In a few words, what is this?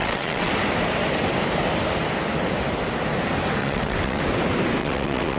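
ocean waves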